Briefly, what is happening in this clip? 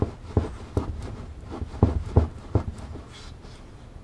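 Small shaggy dog rolling and wriggling on its back.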